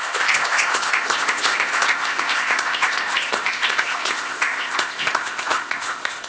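Audience applauding, with one person's claps close to the microphone standing out sharply. The applause dies away near the end.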